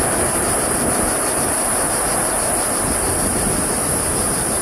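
The four jet engines of a Boeing 747-8 give a steady, loud rumble during its landing roll. A constant high-pitched buzz runs above it.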